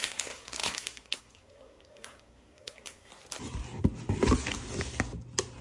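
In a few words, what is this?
plastic bag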